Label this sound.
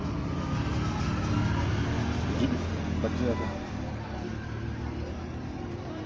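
traffic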